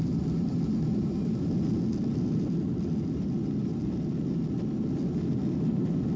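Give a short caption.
An airliner's jet engines running at takeoff power with the brakes held on (a static takeoff), heard from inside the cabin as a loud, steady low rumble with faint steady whine tones above it.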